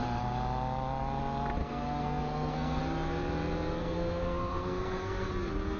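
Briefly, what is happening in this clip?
Kawasaki Ninja 250's parallel-twin engine accelerating hard from a stop.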